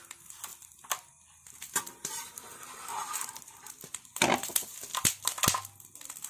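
Steel spatula scraping and knocking on a hot iron tawa as banana-leaf fish parcels are turned, the charred leaves crinkling. There is a sharp click about half a second in, and a cluster of louder scrapes and knocks about halfway through.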